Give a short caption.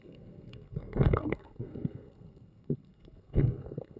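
Underwater sound heard through a camera housing.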